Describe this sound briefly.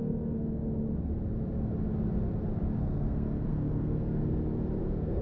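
Porsche 911 GTS twin-turbocharged 3.0-litre flat-six, heard from inside the cabin at speed on track. The engine pitch climbs as it accelerates and drops back at each upshift. Several times the pitch falls away steadily as the car slows for corners.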